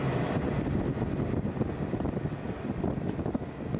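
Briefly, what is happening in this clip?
A game-drive vehicle's engine runs steadily, with wind on the microphone.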